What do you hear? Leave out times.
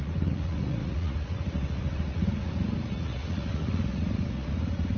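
Low, steady rumble of idling road traffic engines.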